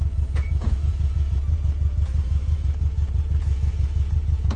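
Tuned air-cooled VW Beetle 2007cc flat-four with Weber 48 carburettors idling with a steady low pulse. Light clicks come about a second in and again near the end.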